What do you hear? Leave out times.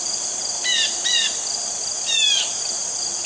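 A steady, high-pitched late-summer insect chorus.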